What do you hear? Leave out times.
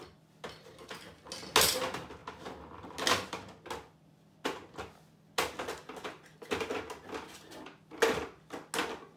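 Cofra steel-toe rubber boots stepping and stomping on hard plastic toys, a toy forklift and plastic blocks, on a tiled floor: irregular plastic knocks, creaks and clatters, some single and loud, some in quick clusters. A faint steady low hum runs underneath.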